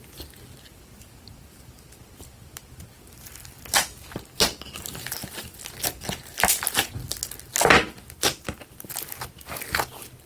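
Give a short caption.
Glossy slime worked by hand, squeezed, pressed and stretched, giving sticky crackles and sharp pops.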